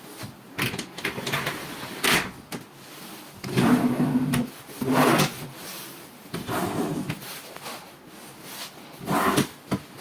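IKEA PAX wardrobe drawers being pulled out and pushed back in, several separate slides and knocks with a sharp knock about two seconds in.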